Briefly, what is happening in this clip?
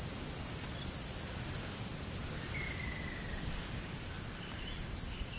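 Steady high-pitched drone of crickets and cicadas.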